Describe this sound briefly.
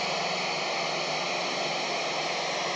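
Steady FM radio static: the hiss of a 2 m receiver with no voice coming through, between the astronaut's transmissions.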